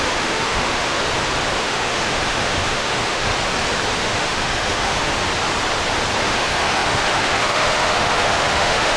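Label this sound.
river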